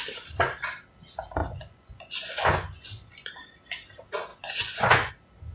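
Pages of a book being leafed through by hand: a string of faint paper rustles and flicks, the longest and loudest about two and a half and four and a half seconds in.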